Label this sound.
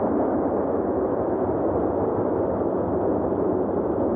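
airliner engine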